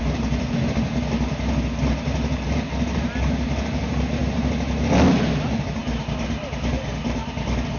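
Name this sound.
car engine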